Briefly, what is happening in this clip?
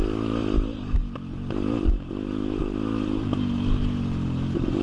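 WPB 160R pit bike's single-cylinder four-stroke engine running hard on a motocross lap, its pitch climbing and falling as it is revved up and eased off.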